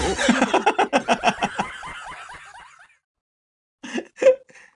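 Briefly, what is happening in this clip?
A person laughing.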